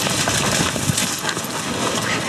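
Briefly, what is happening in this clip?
Siberian huskies digging and bounding through deep fresh snow.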